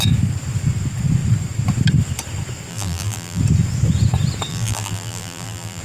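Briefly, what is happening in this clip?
A hand tool clicking and clinking on the bolts of a chainsaw's replacement cylinder as they are screwed in, with scattered sharp ticks over low rumbling.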